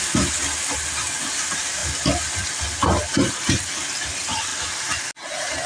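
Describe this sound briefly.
Minced meat and tomatoes sizzling in a metal pot, with a spatula stirring and scraping against the pot in short, irregular strokes.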